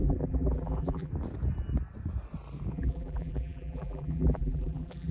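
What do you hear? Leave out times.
Footsteps crunching on packed snow, with knocks from handling the phone, over an uneven low rumble of wind on the microphone.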